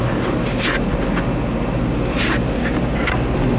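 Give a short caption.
Ice cream scoop scraping through hard chocolate ice cream in a tub, in several short scrapes, over a steady low hum.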